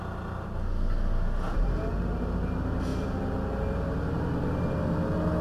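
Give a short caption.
Heuliez GX 127 city bus idling while stationary, its engine running steadily.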